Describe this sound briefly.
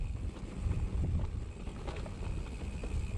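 Mountain bike riding down a rocky trail: a steady rumble of wind on the microphone and tyres over rock, broken by sharp knocks and rattles as the bike hits rocks.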